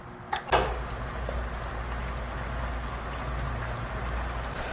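Pork, pineapple and onion simmering in a pineapple-juice and soy-sauce braise in a nonstick wok: a faint, steady bubbling hiss. Two sharp clicks of the spatula on the pan come just before the simmering sets in, under a second in.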